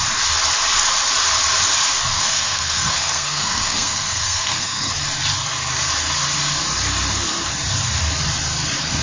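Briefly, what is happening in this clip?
Dark-browned onions and a little added water sizzling in oil in a karahi as a spatula stirs them.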